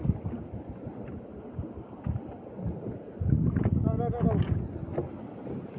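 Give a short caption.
Sea water slapping against a small fishing boat's hull, with wind on the microphone and many small knocks.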